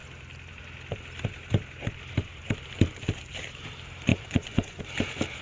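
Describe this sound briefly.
A knife sawing through a crusty French bread loaf.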